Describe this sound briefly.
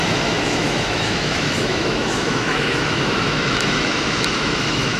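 R160 subway car running through a tunnel, heard from inside the car: a loud, steady rumble and rush of the train moving on the rails.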